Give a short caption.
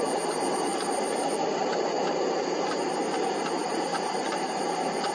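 A high, thin insect trill, like a cricket's, running steadily over a constant low background rush.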